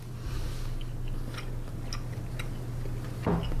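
A person chewing a mouthful of rice topped with crunchy Sichuan chili crisp, with faint scattered small crunches, then a short 'hmm' from the mouth near the end.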